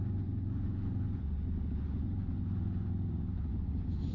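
Harley-Davidson Street Bob's Milwaukee-Eight 114 V-twin, built to Stage 2 with an S&S 475 cam, running steadily at light throttle while cruising at about 40 mph. The sound is heard from the rider's seat.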